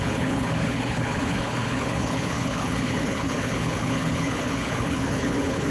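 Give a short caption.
Goodman GKS9 high-efficiency gas furnace starting up: the draft inducer motor runs with a steady hum.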